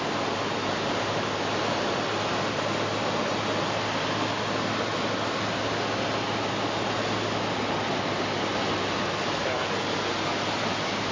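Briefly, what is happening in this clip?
Steady cabin noise of a Cessna 152 light aircraft in flight on approach: the four-cylinder engine's drone blended with rushing airflow.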